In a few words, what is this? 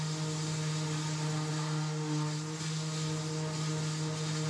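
power tool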